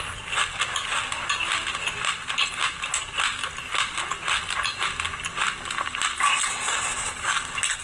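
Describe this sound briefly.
Close-miked chewing of a mouthful of black sesame seeds: dense, rapid crunching and crackling.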